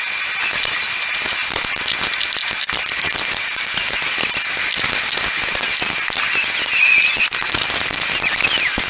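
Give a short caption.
Masking tape being pulled off the roll and pressed onto a metal vise.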